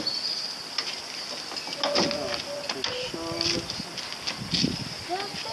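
Small-boat rigging being handled at a dinghy's mast: sharp clicks and knocks of rope and fittings, with a few short squeaky tones in the middle, over a steady high insect chirring.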